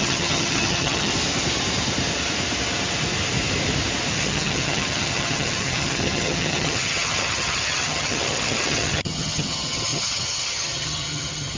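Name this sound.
grain dryer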